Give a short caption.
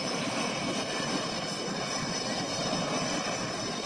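Jet aircraft in flight.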